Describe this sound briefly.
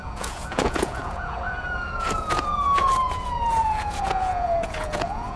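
Siren wailing: one long slow fall in pitch.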